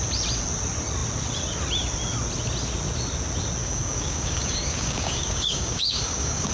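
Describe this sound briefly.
Small birds chirping in short, repeated calls over a steady, high insect drone.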